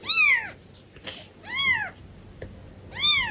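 Young Bengal kittens mewing: three thin, high-pitched mews about a second and a half apart, each rising and then falling in pitch.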